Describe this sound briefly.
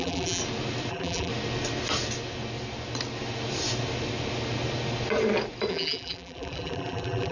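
Small metallic clicks and clinks from a GT35R turbocharger core being worked apart with snap ring pliers.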